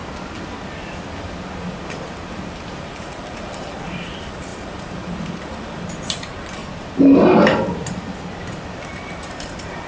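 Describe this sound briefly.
A folded paper banknote being handled and creased by fingers: soft paper rustling and small clicks.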